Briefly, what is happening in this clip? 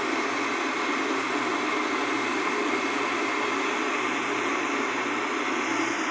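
Countertop blender running steadily, blending a cornmeal cake batter.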